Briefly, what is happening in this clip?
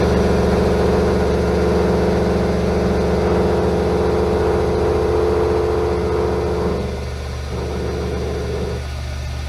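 Metal lathe running steadily while a tool bit turns down a hot-rolled steel crankshaft's main bearing journal. The louder cutting sound.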